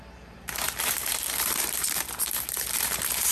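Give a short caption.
Foil-lined Ruffles potato chip bag crinkling and crackling as it is handled and pulled open.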